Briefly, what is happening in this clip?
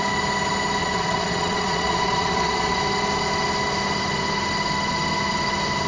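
Steady engine drone heard inside an aircraft cockpit.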